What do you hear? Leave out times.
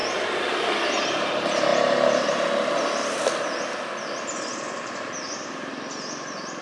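Outdoor ambience.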